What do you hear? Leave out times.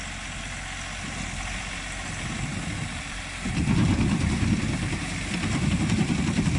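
Engine of a Truxor amphibious reed cutter running steadily as the tracked machine works through shallow canal water.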